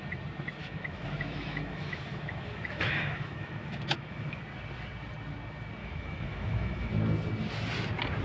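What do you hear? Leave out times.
Car engine and road noise heard from inside the cabin while driving.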